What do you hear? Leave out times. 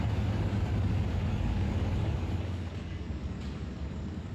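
Diesel engines of construction machinery idling at a road-works site, a steady low hum.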